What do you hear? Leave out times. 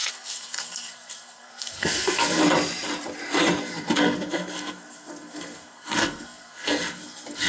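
Irregular rubbing and scraping with scattered sharp clicks from a gloved hand fitting a PVC tailpiece to a kitchen sink basket strainer and hand-threading its slip nut onto the strainer's threads.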